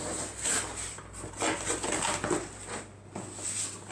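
Cardboard mailer box being opened by hand: the flaps and lid scraping and rustling, with several light knocks and taps.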